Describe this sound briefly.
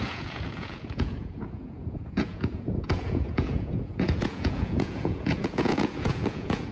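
Aerial fireworks going off in quick succession.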